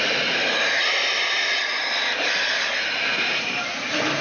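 Steady, loud hiss of a fire hose stream and the steam it raises inside a burning building.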